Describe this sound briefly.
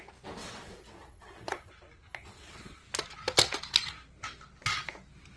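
Irregular knocks, clicks and clatter of a toy truck being handled and bumped about.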